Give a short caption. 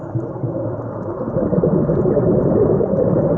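Scuba diver's regulator breathing heard underwater.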